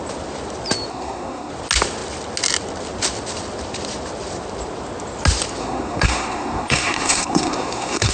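Hatchet chopping a short log round into kindling: sharp wooden chops, one about one and a half seconds in and then four more in quick succession near the end, with lighter knocks between.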